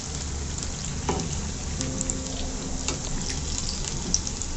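Hot oil sizzling and crackling steadily around pakoras deep-frying in a kadhai, with a few light clicks as a knife turns them in the oil.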